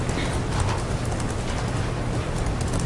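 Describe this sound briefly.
Footsteps on a hard floor as several people walk around a room: light, scattered knocks over a steady low hum.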